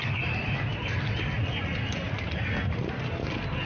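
Outdoor park ambience: a steady rumbling noise, typical of breeze buffeting a phone microphone as it is carried along, with a few faint bird chirps and faint distant voices.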